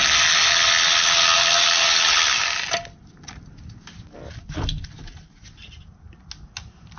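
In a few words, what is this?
power driver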